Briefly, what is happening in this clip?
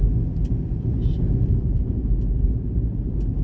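Steady low rumble of a car's engine and tyres on a paved road, heard from inside the cabin while driving.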